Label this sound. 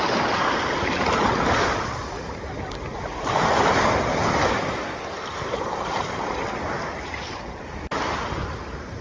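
sea waves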